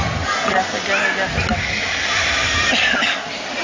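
Indistinct voices of an auditorium audience, with a few scattered sharp claps as the applause trails off.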